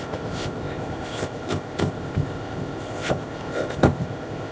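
Irregular light clicks and taps of food being handled and prepared on a kitchen bench, over a steady low hum.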